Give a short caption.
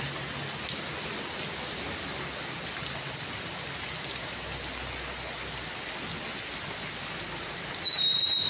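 Steady rain falling on a wet road.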